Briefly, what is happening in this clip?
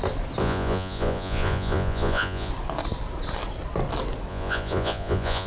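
Close-miked eating sounds: wet chewing, lip smacks and mouth clicks, irregular and many, from a mouthful of spicy papaya salad eaten by hand.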